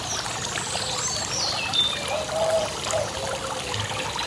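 Steady trickling and splashing of water from a tiered stone garden fountain, with a few faint bird chirps.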